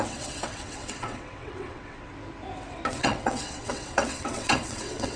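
A wooden spatula stirring whole coriander seeds, fennel and cinnamon dry-roasting without oil in a non-stick kadai. The seeds rustle over the pan, with irregular light knocks of the spatula against the pan that come more often in the second half.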